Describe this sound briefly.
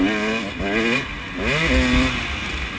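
Motocross dirt bike engine revving hard, its pitch climbing again and again through the gears, over steady wind rush on a helmet-mounted camera, with a few sharp knocks.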